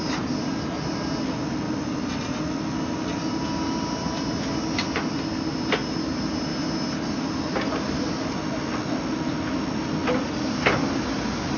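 Diesel engine of a JCB 3DX backhoe loader running steadily under load while the backhoe arm digs and swings soil. Sharp clanks and knocks from the arm and bucket come every few seconds, the loudest about ten and a half seconds in.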